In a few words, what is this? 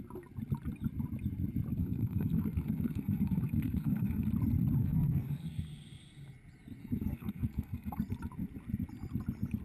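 underwater noise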